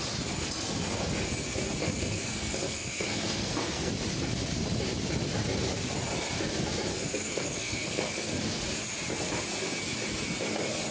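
CNC hanger-making machine running, feeding plastic-coated wire and bending it into a hanger: a steady mechanical clatter with irregular clicking and a faint high whine.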